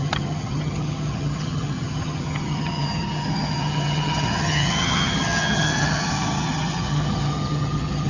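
Electric RC model plane flying past. The motor and propeller whine rises slightly in pitch as it approaches, is loudest about four and a half seconds in, then drops in pitch as it moves away.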